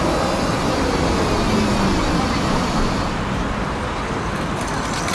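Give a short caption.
Tram running along its track: a steady rumble and hiss of the car in motion.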